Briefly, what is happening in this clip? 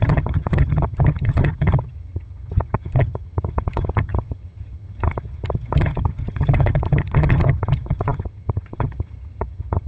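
Mountain bike rattling and clattering down a rough dirt trail, with a low rumble.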